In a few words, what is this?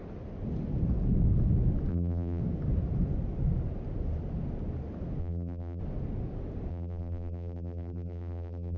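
thunderstorm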